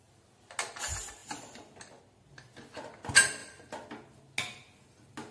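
Aluminium pressure cooker being opened by hand: a string of metal clanks, clicks and scrapes as the whistle weight is lifted off and the lid is twisted against the rim to unlock it. The loudest clank comes about halfway through.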